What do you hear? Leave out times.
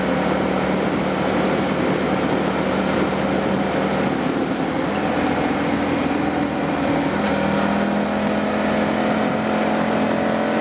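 Motorcycle engine running under way with wind noise rushing over the microphone.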